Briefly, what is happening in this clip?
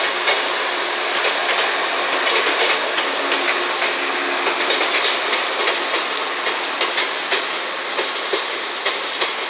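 443 series electric inspection test train rolling slowly over points and rail joints, its wheels clattering in irregular clacks.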